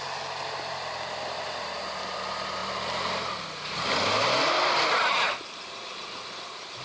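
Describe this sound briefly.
Mitsubishi Pajero engine running steadily as it approaches.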